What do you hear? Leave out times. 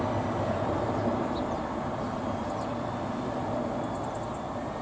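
Airbus A330-200's Rolls-Royce Trent 700 turbofans at approach power.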